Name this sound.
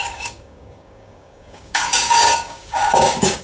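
cookware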